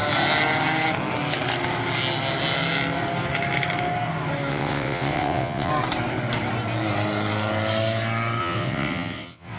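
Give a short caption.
Race car engines on a short oval. First a deep, heavy rumble from a field of modifieds circling at pace speed behind the pace truck.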